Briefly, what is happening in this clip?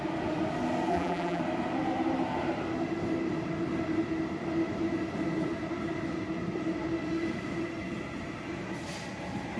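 Sydney Trains Waratah B-set double-deck electric train pulling away from the platform and running past, its traction motors whining in several tones that glide up in pitch as it gathers speed, over steady wheel-and-rail noise.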